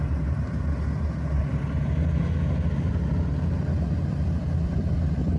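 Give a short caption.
Diesel engine of a Kubota rice combine harvester running steadily under load while it cuts the crop, a deep continuous drone.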